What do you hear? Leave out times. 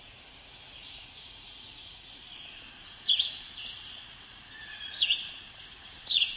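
Songbirds singing.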